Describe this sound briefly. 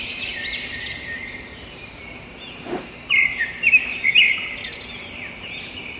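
Small songbirds chirping faintly.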